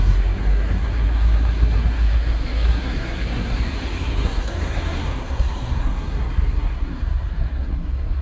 Strassenverkehr am Ampelübergang am frühen Nachmittag
soundmap nrw: topographic field recordings & social ambiences